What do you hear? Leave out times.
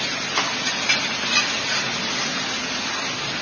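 Pork belly slices sizzling steadily in a griddle pan on a portable tabletop stove.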